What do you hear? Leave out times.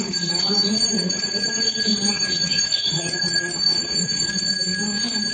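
Small brass puja hand bell (ghanti) rung continuously in the aarti before a Shiva lingam, a steady high metallic ringing.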